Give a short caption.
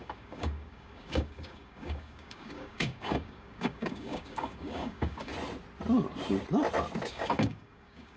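Plastic interior pillar trim of a 2019 Buick Encore being pried and worked loose with a trim tool: irregular clicks, knocks and clip snaps.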